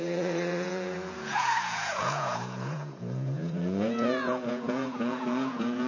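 Rally car engine held at high revs, then a burst of skidding noise about one and a half seconds in as the revs drop and break up through downshifts. The engine then climbs steadily in pitch as the car accelerates away.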